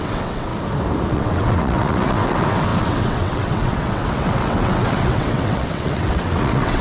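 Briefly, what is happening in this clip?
Wind buffeting the microphone, with the steady wash of sea waves on the shore behind it.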